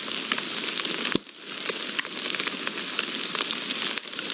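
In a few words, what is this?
rain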